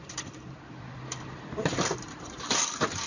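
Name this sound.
horn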